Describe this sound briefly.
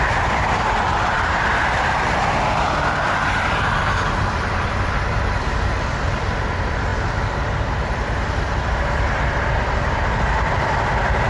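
Highway traffic passing close by, tractor-trailers among it: tyre and engine noise that swells and fades as each vehicle goes past.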